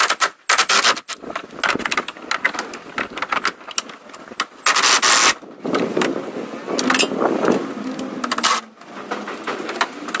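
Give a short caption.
Hand tools working on the radiator's front mounting bolts: irregular metallic clicks, clinks and scrapes.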